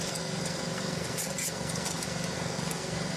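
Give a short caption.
A motor running steadily.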